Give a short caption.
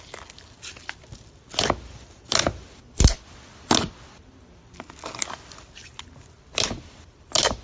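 Fingers poking, pressing and squeezing a thick slime, giving sharp pops and clicks at irregular intervals, some much louder than others.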